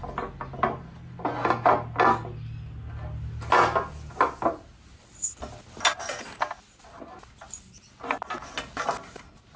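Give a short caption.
Parts and packaging of a Snapmaker Artisan being handled and set down.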